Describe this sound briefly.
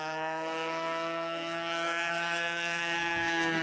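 Desert Aircraft DA-50 two-stroke gasoline engine of a giant-scale RC P-51 Mustang model running in flight, with the propeller buzzing.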